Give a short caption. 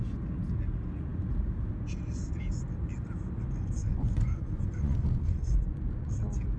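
Steady low rumble of a car's engine and tyres on the road, heard from inside the moving car.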